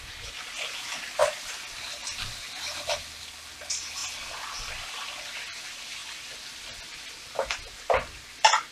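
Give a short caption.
A tin of corned beef being opened and emptied over a frying pan of sizzling herbs and tomato paste.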